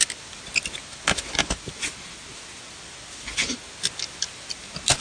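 Small screwdriver clicking and scraping on the tiny screws that fasten a netbook's cooling fan to its motherboard: scattered light clicks, with sharper ones about a second in, about four seconds in and near the end.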